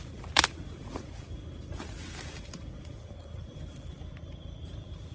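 Footsteps and rustling through cut weeds and leaf mulch, with one sharp knock or snap about half a second in and a softer one a moment later. A thin steady high tone runs underneath.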